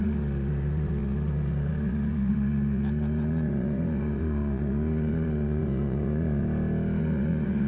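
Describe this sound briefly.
ATV engine running under way.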